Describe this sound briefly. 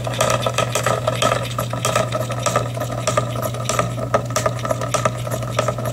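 Cockatiel chomping on the wooden beads of its play gym with its beak.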